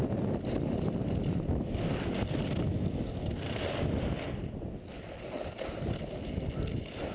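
Wind rushing over a skier's point-of-view camera microphone during a fast giant slalom run, mixed with the scrape of ski edges carving the hard snow. The rushing eases a little past the middle as the skier slows.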